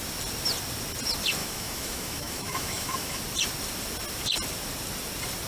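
Eurasian tree sparrows at a feeder giving short, single chirps that slide down in pitch, about five of them, the loudest a little after the middle.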